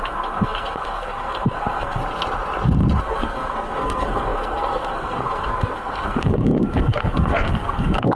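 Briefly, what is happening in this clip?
Water sloshing and splashing at the surface.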